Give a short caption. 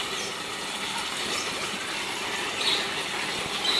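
Steady outdoor background hiss with a few short, high chirps scattered through it.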